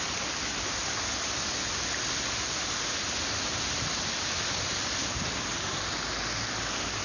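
Park fountain running: many water jets spraying around a central rock and splashing into the pool below, a steady rush of falling water.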